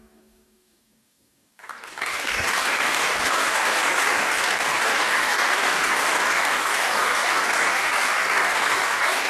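The fading ring of the ensemble's final chord, a brief hush, then a concert audience breaking into applause about two seconds in and clapping steadily.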